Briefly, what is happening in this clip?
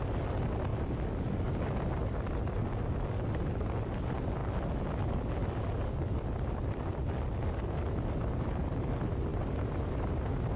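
Steady wind noise and low road rumble of a moving car, even throughout with no sudden sounds.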